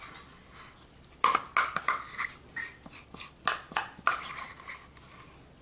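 Metal spoon scraping and tapping inside a small plastic jar while scooping out thick sourdough starter: a string of sharp clicks and short scrapes in two clusters, one about one and a half seconds in and another about four seconds in.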